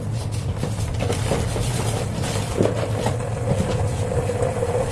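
Water with a film of oil heating on high in a Prestige electric multi-cooker, crackling and ticking as it starts to come to the boil, over a low steady hum. The crackles grow busier from about a second in.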